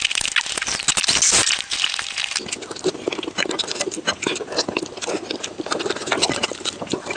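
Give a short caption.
Close-miked eating by hand, rice and chicken.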